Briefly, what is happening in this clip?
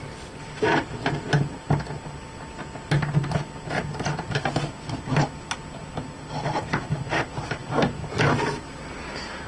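Scattered clicks, taps and scrapes of a small screwdriver and wires being handled at a circuit board's screw terminal.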